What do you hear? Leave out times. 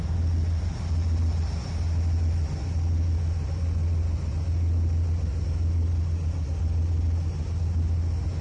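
A ship under way at sea: a loud, steady low rumble of wind and engine drone, with the wash of water rushing along the hull.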